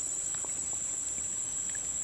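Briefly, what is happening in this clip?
Steady high-pitched insect chirring, with faint scattered soft pops from a pan of prawn sour soup simmering.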